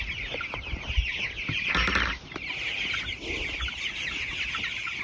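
A flock of young chickens peeping continuously, many overlapping high, falling cheeps. A brief knock comes about two seconds in.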